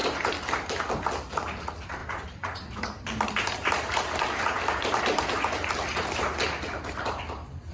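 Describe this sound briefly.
Audience applauding.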